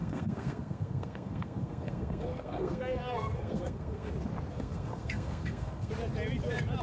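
Scattered shouts and calls from football players and touchline voices, a few short calls near the start, around the middle and near the end, over a steady low rumble.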